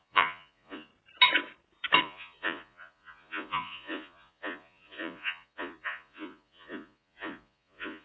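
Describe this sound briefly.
Close-up eating sounds.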